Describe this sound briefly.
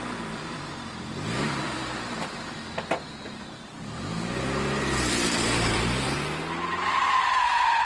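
Car engine revving up and down in three long sweeps.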